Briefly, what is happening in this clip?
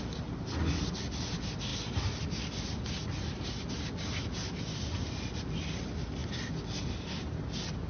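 A rag rubbed back and forth over a wooden hand-saw handle, a soft, faint swishing with each of many short strokes, working linseed oil into the wood.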